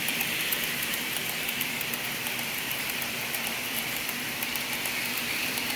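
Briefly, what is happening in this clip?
HO scale model freight train rolling past on its track: a steady whir of small wheels on the rails and the locomotive's motor, fairly even throughout.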